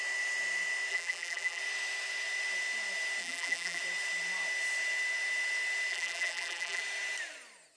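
Electric heat gun running, a steady blowing rush with a high fan whine, aimed at a soy wax candle's surface to remelt pitting. About seven and a half seconds in it is switched off and the whine falls in pitch as the fan winds down.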